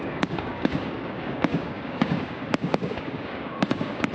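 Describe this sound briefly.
Fireworks display in a dense, continuous barrage.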